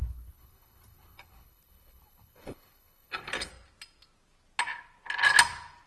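Metal clatter of hand tools working on a car's rear suspension. A low thump comes at the start, then faint ticking, then three short clanking bursts about a second apart near the end, the last one the loudest.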